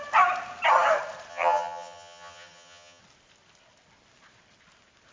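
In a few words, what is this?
beagle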